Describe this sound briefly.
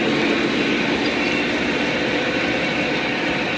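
Model intermodal freight train rolling past on the layout's track, a steady rolling rumble and clatter of the cars' wheels.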